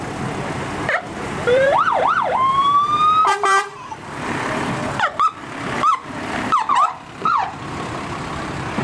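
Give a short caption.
Fire engine sirens sounding in short bursts as the trucks pass.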